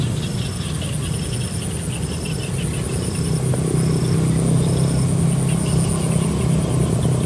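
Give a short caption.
Insects calling: a steady high-pitched drone.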